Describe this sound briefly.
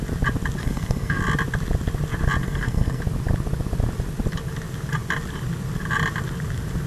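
Steady wind and road rumble from a ride along a paved path.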